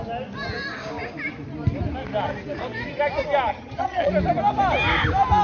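Several voices shouting and calling across the pitch, overlapping and too distant to make out, growing busier in the second half.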